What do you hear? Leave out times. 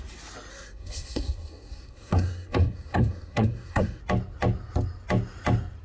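Hammer knocking a tanalised timber spar down into its notch in the pergola beam: a few scattered knocks.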